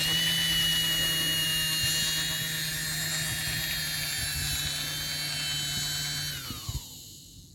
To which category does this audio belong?
Sound effects > Objects / House appliances